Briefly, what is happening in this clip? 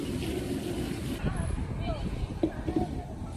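Outdoor street ambience: a steady low rumble of passing traffic with faint voices in the background.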